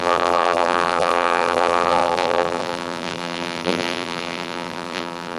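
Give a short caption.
A man breathing deeply and audibly during slow lateral lunges.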